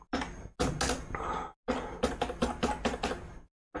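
Computer keyboard being typed on: short runs of quick key clicks with brief pauses between them.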